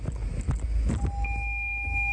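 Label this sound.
warning buzzer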